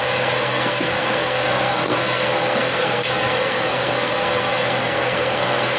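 Steady whir and hum of a running fan, with a few faint clicks about one, two and three seconds in.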